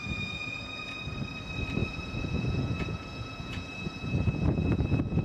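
ICE 4 high-speed trainset pulling along, its electric traction motors giving a high whine that rises slowly in pitch as the train gathers speed; during these tests only 8 of its 20 traction motors are powered. A few sharp clicks come from the wheels, and a low rumble grows louder about halfway through.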